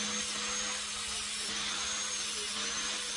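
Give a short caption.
Electric angle grinder running continuously, grinding a weld flush on a steel mower deck's wheel-bolt mount. A steady motor whine that dips in pitch again and again as the disc bears on the metal.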